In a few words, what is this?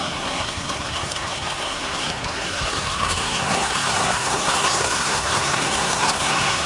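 water gushing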